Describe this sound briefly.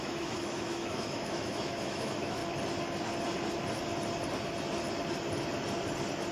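Gear hobbing machine running steadily, cutting the teeth of a worm wheel: continuous machine noise with a constant hum.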